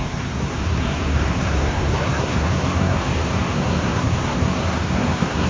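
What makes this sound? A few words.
creek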